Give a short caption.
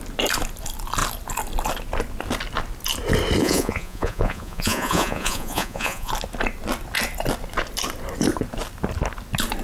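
Close-miked eating.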